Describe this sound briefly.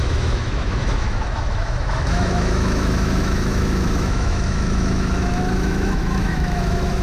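Sodikart RX7 rental kart's 270 cc four-stroke engine running hard through a lap, its pitch rising and falling with the throttle through the corners, over a heavy low rumble.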